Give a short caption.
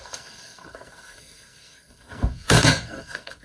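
Lid of a battery-powered portable vacuum sealer being handled.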